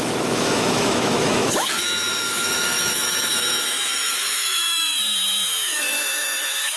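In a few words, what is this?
angle grinder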